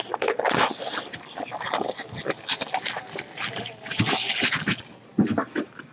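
Trading cards and pack wrappers being handled: a run of rustles and sharp clicks, the loudest a snap just under a second in.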